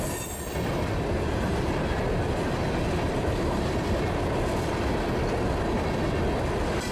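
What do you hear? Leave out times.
Coal train's hopper cars rolling past close by at speed: a loud, steady rumble and rattle of steel wheels on the rail joints.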